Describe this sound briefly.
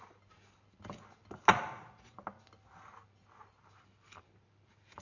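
Metal fork scraping and tapping against a ceramic bowl as it cuts butter into flour for a crumb topping, in irregular strokes.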